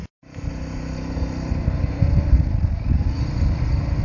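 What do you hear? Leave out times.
Kuba Loncin XWolf 300 ATV engine running as the quad drives closer, its pitch wavering with the throttle.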